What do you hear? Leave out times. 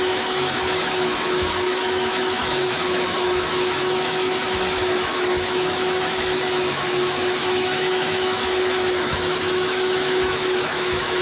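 Vacuum cleaner running steadily with a steady hum, its hose and flat upholstery nozzle working over sofa fabric.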